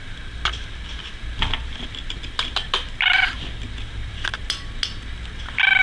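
Budgerigar chattering: scattered sharp clicks and ticks, a short flat buzzy call about two and a half seconds in, then a longer, louder buzzy call near the end.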